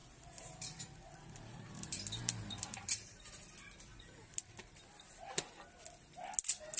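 Wood fire under an iron tawa crackling and popping, with scattered sharp snaps. There are light clinks of a metal utensil against the pan, and the snaps come thickest about halfway through and near the end.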